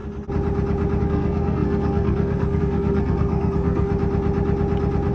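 Narrowboat engine running steadily at cruising speed with an even beat. About half a second in it suddenly gets louder, with a strong steady hum.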